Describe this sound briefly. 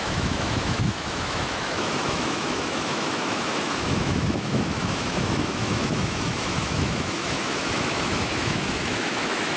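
Muddy floodwater from a flash-flooded creek rushing and churning through trees and past a highway culvert, a loud steady rush. Gusts of wind buffet the microphone several times.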